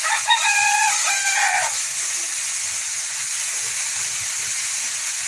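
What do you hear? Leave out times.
Green beans sizzling in hot oil in a metal wok, a steady frying hiss.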